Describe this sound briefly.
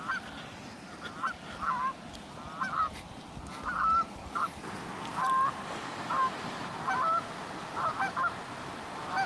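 Wild geese honking.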